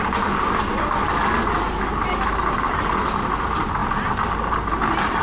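Vehicle engine running steadily amid street noise, a constant hum under an even din.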